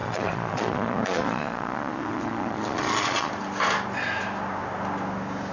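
Four sharp knocks in quick succession, then a couple of softer scraping clatters, as deck flashing and hand tools are handled against deck tiles and a wooden stair tread. A steady low hum runs underneath.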